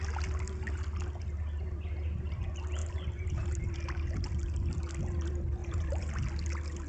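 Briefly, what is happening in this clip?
Small waves lapping and trickling at the edge of a shallow lakeshore in irregular little splashes, over a steady low rumble.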